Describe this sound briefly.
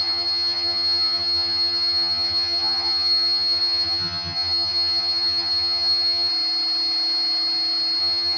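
800 W water-cooled CNC router spindle running at a steady speed: an even whine made of several held tones, from a low hum up to a high pitch.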